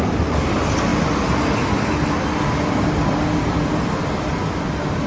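Downtown city traffic noise: a steady low rumble of vehicles with general street hubbub, no single sound standing out.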